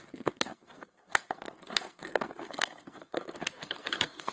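Toy blaster packaging crinkling and rustling as it is handled, with irregular sharp crackles and clicks, dying down near the end.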